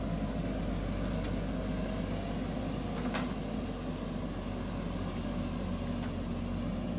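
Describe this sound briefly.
JCB backhoe loader's diesel engine running steadily as the machine works.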